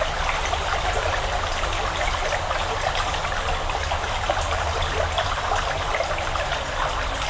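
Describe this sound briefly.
Chalk stream flowing and trickling, a steady rush of water with fine splashing detail over a low steady rumble.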